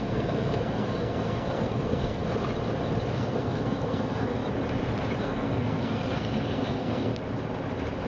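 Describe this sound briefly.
Ultralight aircraft's propeller engine running steadily at taxi power, heard from inside the cockpit while it taxis on the runway.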